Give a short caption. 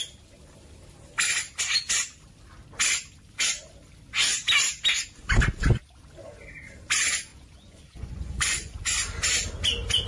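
Grey-cheeked bulbul (cucak jenggot) calling vigorously: runs of short, sharp, harsh notes in quick succession, some with a brief wavering whistle.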